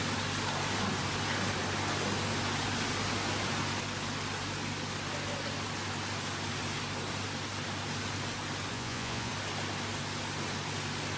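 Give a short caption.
Steady rushing hiss of pool water circulating and spilling into the overflow edge, with a constant low hum underneath.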